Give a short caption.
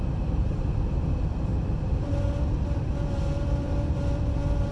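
Inside the cab of a 2019 Honda Ridgeline at highway speed.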